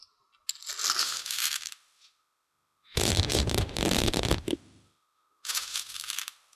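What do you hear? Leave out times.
Mung beans rattled and stirred with a wooden stick inside the silicone ear of a binaural microphone, heard close up: short bursts of dry, gritty rattling with pauses between them.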